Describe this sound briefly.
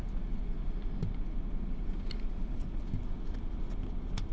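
Scattered plastic clicks and knocks.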